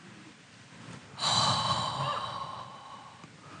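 A woman's long, breathy sigh, starting suddenly about one and a half seconds in and fading away over about two seconds.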